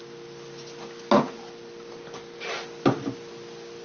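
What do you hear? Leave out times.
Scattered clicks and knocks from handling a paintball gun barrel with a cleaning rod and rag, working at a stuck paintball.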